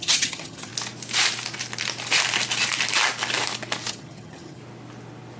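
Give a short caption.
Trading-card pack wrapper crinkling as it is handled and opened: quick crackly rustles.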